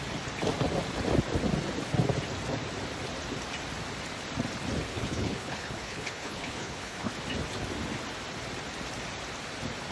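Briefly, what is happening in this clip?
Steady rain with three deep rolls of thunder.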